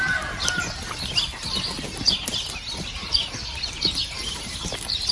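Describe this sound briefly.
A flock of ducklings peeping continuously in high, rapid chirps, with a few louder clucks from the chickens now and then.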